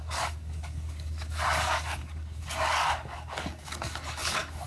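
Pages of a large paperback picture book being turned by hand. The paper swishes twice, about two and three seconds in, and there are a few light taps near the end.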